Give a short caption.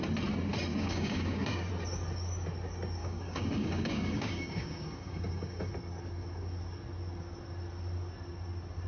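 Diesel train running with a steady low engine rumble while its wheels clack in bursts over the rail joints.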